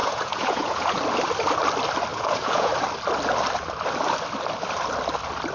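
Several people wading barefoot through a shallow muddy ditch, their feet sloshing and splashing in the water with each step, a continuous irregular splashing.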